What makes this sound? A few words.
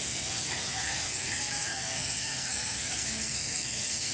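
insects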